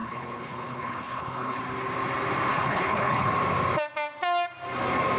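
Class 66 diesel locomotive approaching under power, its running growing steadily louder, then two short blasts on its horn just after three and a half seconds in. After the horn comes the rumble of the locomotive and its car-carrier wagons passing close by.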